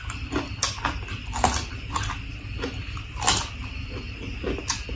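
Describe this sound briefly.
Raw carrot being bitten and chewed close to the microphone.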